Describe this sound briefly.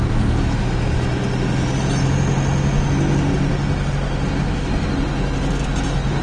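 Isuzu KB300's 3.0-litre four-cylinder turbo diesel on a stock exhaust, heard from under the pickup while driving, over road and tyre noise.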